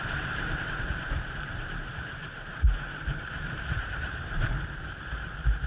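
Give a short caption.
Wind buffeting the microphone in a gusty low rumble with scattered knocks.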